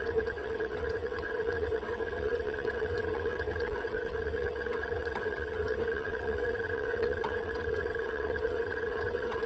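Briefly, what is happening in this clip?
Electric stand mixer kneading bread dough with its dough hook, the motor running with a steady whine and hum.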